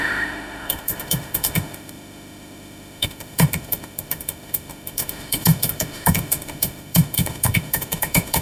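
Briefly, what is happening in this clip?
Typing on a computer keyboard: runs of quiet key clicks.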